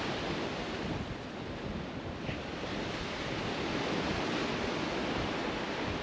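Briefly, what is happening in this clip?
Sea surf breaking on a rocky shore, with wind buffeting the microphone; the noise swells and eases slowly with no distinct events.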